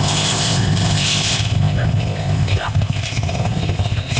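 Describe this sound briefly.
Small ATV (quad bike) engine running as it is ridden around a grass track.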